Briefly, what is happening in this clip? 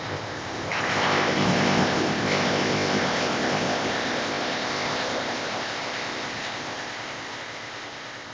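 Sea surf and wind.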